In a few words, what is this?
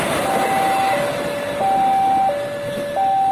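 level crossing, train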